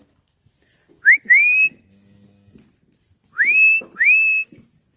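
A person whistling while herding cattle: two pairs of sharp rising whistles, each sweeping up and then holding a steady high note, the second pair longer.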